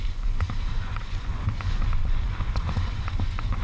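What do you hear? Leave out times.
Mountain bike rolling fast over a rough dirt trail, its tyres and frame rattling with frequent small knocks and clicks, under a steady low rumble of wind buffeting the camera microphone.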